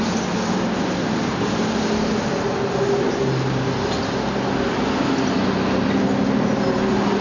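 Fire truck engine idling: a steady low hum with several held tones that shift slightly in pitch.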